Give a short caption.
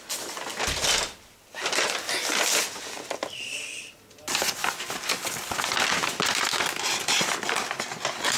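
Kraft-paper delivery bag rustling and crinkling while cardboard takeaway boxes are pulled out and opened, in irregular bursts with short pauses.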